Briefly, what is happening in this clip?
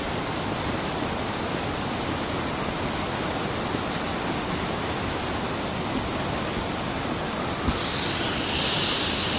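Steady rushing of a waterfall and stream, an even unbroken hiss.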